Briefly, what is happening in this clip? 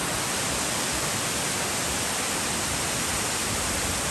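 Amicalola Falls, a tall waterfall, pouring down its rock face and cascading over boulders: a loud, steady rush of falling water.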